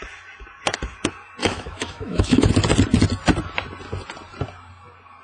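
A run of sharp taps and knocks: two single clicks about half a second in, then a dense, loud clatter around the middle that dies away.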